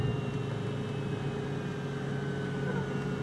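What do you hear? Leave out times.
Inside the cabin of a Fokker 70 taxiing after landing, its rear-mounted Rolls-Royce Tay turbofans give a steady hum and whine.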